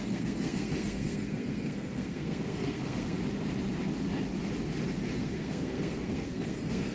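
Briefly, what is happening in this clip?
Freight train of empty steel-coil wagons rolling past: a steady rumble with the wheels clicking regularly over the rail joints.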